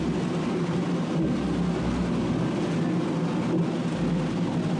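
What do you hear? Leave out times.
Steady engine drone over a constant rushing noise, unchanging in level throughout.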